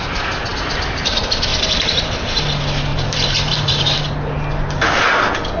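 Aluminium foil tape crinkling and crackling as it is handled and torn, with a louder rasping burst about four and a half seconds in.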